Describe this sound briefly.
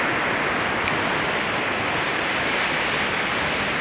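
Ocean surf washing up the beach: a steady rush of breaking waves and foam running over the sand.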